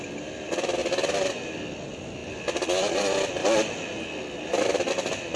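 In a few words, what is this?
dirt bike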